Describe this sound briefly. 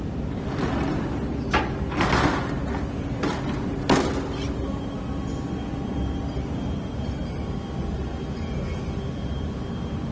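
A CNC multi-boring machine releasing a drilled panel onto its roller outfeed.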